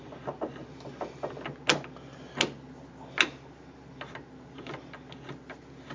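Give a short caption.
Steel parts of a Logan lathe's 5C collet closer being turned and threaded on by hand, metal rubbing and scraping on metal.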